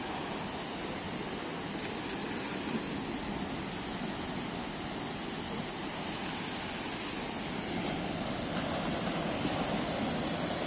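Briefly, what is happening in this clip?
Sea surf breaking on a beach.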